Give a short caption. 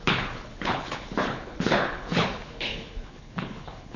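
Footsteps of people walking across a hardwood floor.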